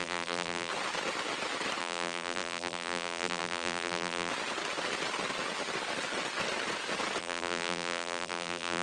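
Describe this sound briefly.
Heavy rain falling steadily.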